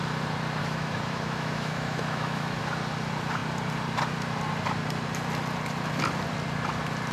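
A horse's hooves trotting on the sand footing of an arena: a scattering of soft, uneven ticks and knocks over a steady low hum.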